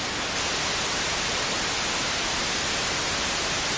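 Steady, loud hiss of an SDR receiver's FM demodulator with its squelch open, tuned to the ISS 145.800 MHz downlink while no voice is coming through.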